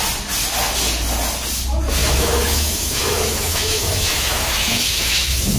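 Steam hissing steadily from an espresso machine's steam circuit, tied to its steam solenoid valve, with a short dip about two seconds in.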